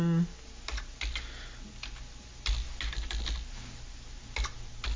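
Typing on a computer keyboard: a phone number being keyed in, the key presses coming singly and in short runs with pauses between.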